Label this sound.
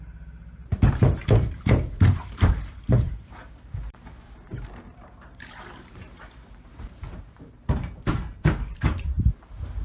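knocking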